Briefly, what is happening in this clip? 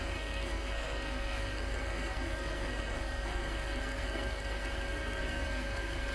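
Steady low electrical hum with faint hiss and a few thin steady tones, unchanging throughout.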